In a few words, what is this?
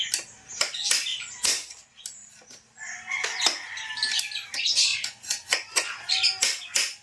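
hammer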